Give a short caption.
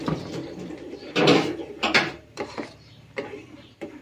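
A metal spoon stirring in a small metal saucepan, with irregular clinks and scrapes against the pan, a few louder knocks among them.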